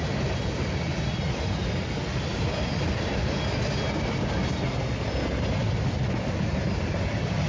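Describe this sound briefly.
Freight train cars (boxcars and refrigerator cars) rolling past at close range, steel wheels on the rails making a loud, steady rolling noise.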